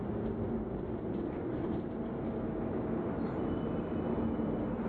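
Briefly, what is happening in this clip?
Cabin noise of a Volvo B9 SALF articulated bus under way: steady diesel engine and road noise.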